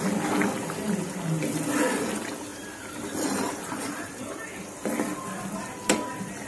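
Butter paneer gravy with coconut milk bubbling in a nonstick pan while a spatula stirs it, with liquid sloshing, scraping and light knocks against the pan, and one sharp knock about two-thirds of the way in.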